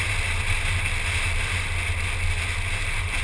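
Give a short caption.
A car pulling away and accelerating.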